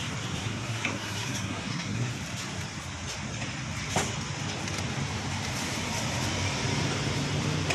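Steady street traffic noise from passing cars and motorbikes, with one sharp click a little over three and a half seconds in.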